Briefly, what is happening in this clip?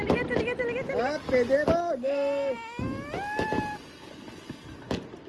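Diwali firecrackers going off.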